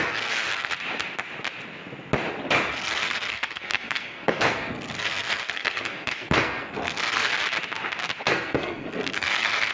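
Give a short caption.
Aerial fireworks going off in quick succession: repeated sharp bangs of shells bursting overhead, with spells of crackling between them.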